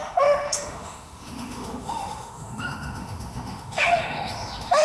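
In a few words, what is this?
dog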